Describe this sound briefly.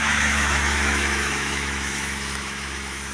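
A vehicle passes on a rain-wet road.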